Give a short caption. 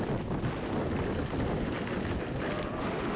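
Loud wind rushing over the microphone during a fast sled ride down a snowy slope, mixed with the noise of the sled sliding over snow.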